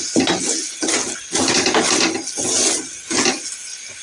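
Wooden spatula scraping and stirring shredded chicken filling in a metal pan, in repeated strokes, fainter near the end.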